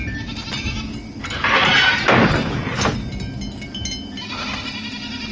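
A farm animal bleating faintly, with one sharp knock about two seconds in and a faint high ringing a little later.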